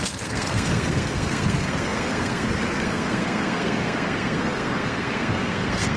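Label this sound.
ambient noise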